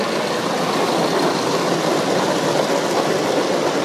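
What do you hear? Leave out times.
Gauge one live steam locomotives hissing steadily as they run on the garden track.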